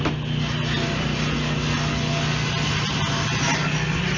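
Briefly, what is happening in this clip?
Circular saw running steadily while teak boards are fed through it and cut, with a few sharp knocks of wood on the bench.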